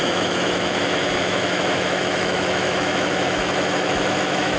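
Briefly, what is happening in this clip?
Electric hand blender on its chopper bowl running at one steady speed, blending a thick avocado, buttermilk and herb dressing until smooth.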